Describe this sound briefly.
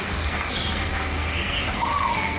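Birds calling.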